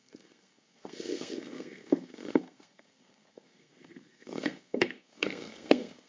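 Handling noise of plastic toy horse and rider figures moved by hand close to the microphone: two spells of rustling with several sharp plastic taps and clicks.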